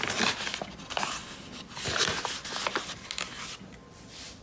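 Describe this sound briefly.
Kraft-paper package being handled.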